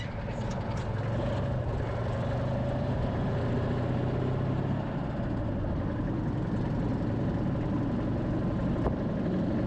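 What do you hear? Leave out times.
Citroën car's engine and road noise while driving steadily.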